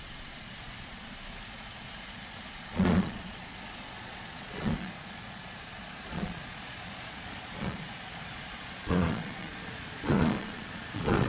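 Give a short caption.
Two double-headed LMS Black 5 two-cylinder 4-6-0 steam locomotives starting away under load.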